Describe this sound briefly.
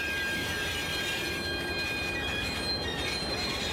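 Train rolling by with its steel wheels squealing on the rails.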